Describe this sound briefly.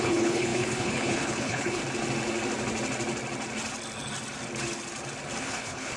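Milling machine drilling a hole in a small metal block with a standard twist drill.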